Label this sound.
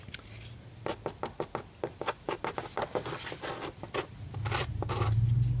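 tool scratching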